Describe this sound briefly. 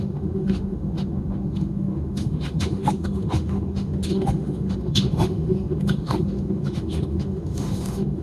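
Close-miked crunching of a raw lettuce leaf being bitten and chewed.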